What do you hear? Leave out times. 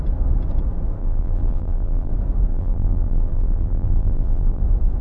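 Steady low rumble of engine and road noise inside the cab of a 2022 Nissan Frontier Pro-4X driving at city speed: its 3.8-litre V6 and all-terrain tyres on the pavement.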